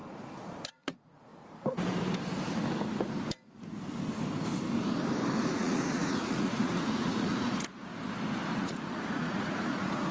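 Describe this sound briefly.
Small plastic clicks and rubbing from a frameless windscreen wiper blade and its adapter being handled and snapped together, broken by several abrupt cuts.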